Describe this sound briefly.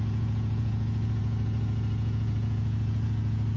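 Old Ford truck's engine running loud and steady at a held speed, its pitch rising a little and settling back several times.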